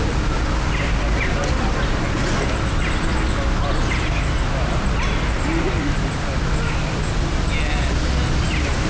Experimental ambient of a public park. By laying the microphones on the ground under the bench I was using sound from quite a distance seems to have been picked up. Recorded with a Sound devices Mix Pre 3 and 2 Beyer lavaliers.